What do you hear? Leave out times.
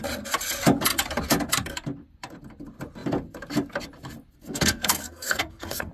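Hand work with tools on water-heater parts.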